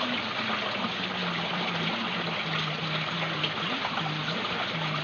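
Water running and trickling over rocks in a small stream channel, a steady flowing noise.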